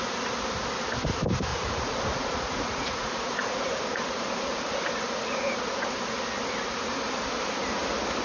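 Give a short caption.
Honeybee swarm buzzing in a steady hum as it is being hived.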